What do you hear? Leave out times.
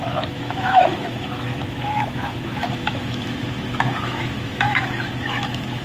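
Steel spoon stirring milk with chopped apple in a steel bowl.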